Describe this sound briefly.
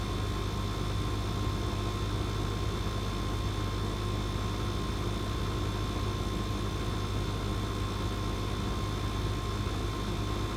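An R-410A central air conditioner's outdoor condensing unit running steadily: a constant compressor and condenser-fan hum with faint steady higher tones.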